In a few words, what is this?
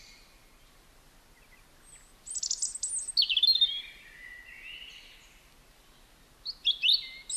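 animal calls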